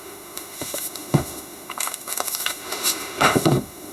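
Paper and die-cut vellum crinkling and rustling under the fingers on a table, in short irregular scrapes and clicks. One sharper knock just before three and a half seconds in, as the plastic liquid-glue bottle is set down.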